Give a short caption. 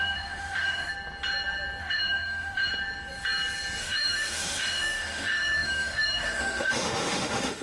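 MBTA commuter rail train led by a bilevel cab car approaching and passing close by.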